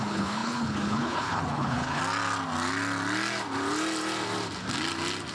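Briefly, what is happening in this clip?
Off-road race truck engines running loud.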